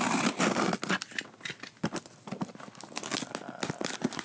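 Packing tape tearing on a cardboard shipping box: a dense rasp for about the first second, then scattered crackles and clicks as the cardboard is worked open, with a sharp click near the end.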